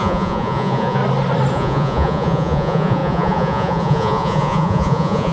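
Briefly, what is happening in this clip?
2-litre National Saloon stock cars racing, several engines running at once, with the revs rising and falling as the cars lap.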